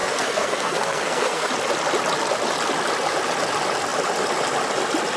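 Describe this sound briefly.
Shallow rocky stream flowing, a steady rush of water running over stones.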